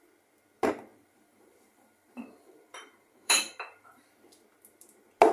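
Bottles and jars knocking and clinking against each other on a kitchen shelf as they are rummaged through and one is pulled out. About five separate sharp knocks, the loudest near the end.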